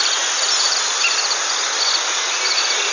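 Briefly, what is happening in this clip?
Crickets and other insects chirping in a steady, fast, pulsing chorus.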